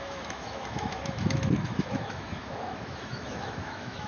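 Domestic pigeons cooing: a run of short, arched notes repeating every few tenths of a second. About one and a half seconds in comes a brief, louder burst of wing flapping.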